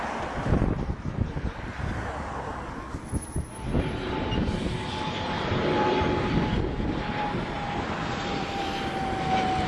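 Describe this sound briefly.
Jet airliner's engines on landing approach: a steady loud rumble with a single whine that slides slowly down in pitch as the plane passes.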